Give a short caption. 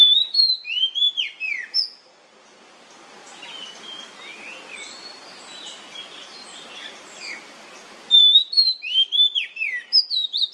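Oriental magpie-robin (kacer) singing in its loud 'nyemplong' style: four bursts of rapid, sliding whistled notes, with softer chirps over a steady hiss in between.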